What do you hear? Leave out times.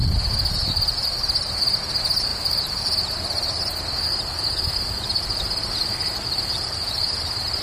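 A chorus of crickets chirping in dry grass, a steady high-pitched pulsing trill.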